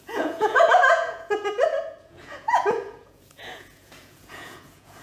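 Giggling laughter, loudest and most pitched in the first three seconds with a quick run of pulsed laughs in the middle, then trailing off into softer, breathy laughs.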